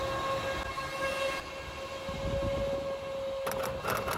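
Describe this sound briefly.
Steady, high-pitched machine whine with overtones from the powered equipment in an open telecom electrical cabinet.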